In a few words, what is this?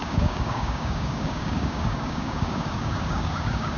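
wind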